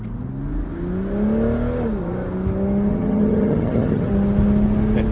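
BMW Z4 M40i's turbocharged B58 inline-six accelerating under extra throttle, getting louder as it pulls. Its pitch climbs, then drops at an upshift of the 8-speed automatic about two seconds in, climbs again and drops at a second upshift a couple of seconds later.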